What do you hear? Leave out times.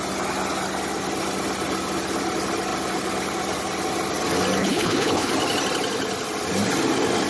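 1993 Ford F-150's V8 idling with the hood up, its exhaust header leaking on one side.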